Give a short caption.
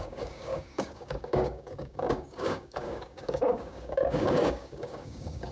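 Irregular rubbing, creaking and knocking of a KTM 250 SX's air intake boot being pushed and worked by hand into the bottom corner of the plastic air filter box, with a few sharp knocks.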